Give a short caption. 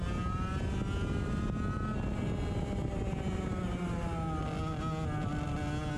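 Racing kart engine heard from onboard the kart, running hard through corners.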